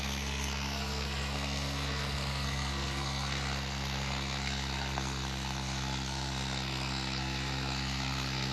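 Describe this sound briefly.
Tractor diesel engines running hard at high revs under full load as a green John Deere and a red tractor pull against each other in a tug-of-war.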